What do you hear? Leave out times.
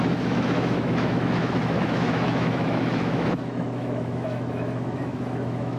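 Naval patrol boat running at speed through the sea: a loud rush of bow spray and water with wind on the microphone, over a steady low engine drone.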